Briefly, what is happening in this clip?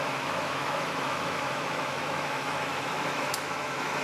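LeBlond Regal 15"x30" gear-head engine lathe running under power, its geared headstock and spindle making a steady mechanical hum with several steady tones.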